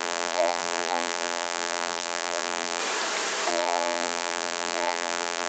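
A baby making a few short, soft vocal sounds, small coos and grunts, about half a second in, around three and a half seconds in and once more near the end, over a steady background hiss.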